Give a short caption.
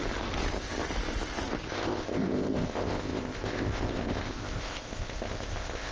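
Steady wind rush on a chest-mounted action camera's microphone as a mountain bike rolls fast over a snow-covered track, with the tyres' noise on the snow underneath.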